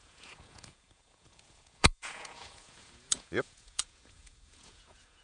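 One shotgun shot about one and a half seconds in, sharp and loud with a short ring-out, followed by two fainter sharp cracks a second or two later.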